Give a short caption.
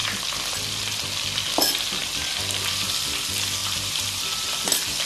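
Hot cooking oil with margarine melted into it sizzling steadily in a wok, the oil at frying heat. A few sharp clicks are scattered through it.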